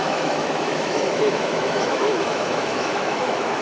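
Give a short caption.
Outdoor forest ambience.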